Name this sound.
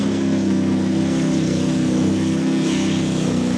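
truck engine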